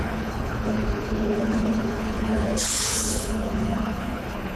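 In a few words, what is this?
heavy vehicle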